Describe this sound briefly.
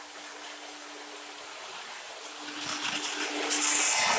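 O gauge model train running on the layout's track.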